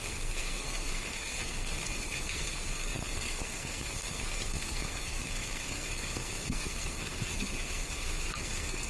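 Underwater ambience at depth picked up through a camera housing: a steady hiss with a faint crackle, broken by a few soft low thumps and one brief click.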